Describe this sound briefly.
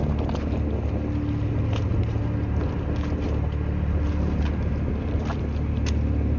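Tuna longline fishing boat's engine running with a steady low hum, with a few sharp clicks scattered through it.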